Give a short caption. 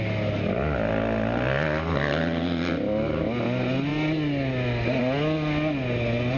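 Dirt bike engine heard onboard while riding a motocross track, revving up and down again and again as the rider works the throttle and shifts gears.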